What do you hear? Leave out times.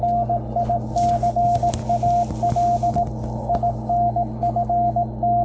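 Machine-sent Morse code from W1AW, the ARRL headquarters station, received on the 80-metre band through a Yaesu FTdx10 transceiver. It is heard as a strong, clean, even-paced on-off beep over a low hiss of band noise, with the slow AGC set and the signal well centred, good enough for the radio's decoder to read.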